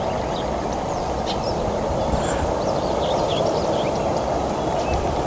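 Outdoor morning ambience: many small birds chirping in short scattered calls over a steady background hiss.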